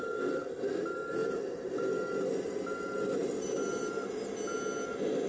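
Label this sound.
reversing beeper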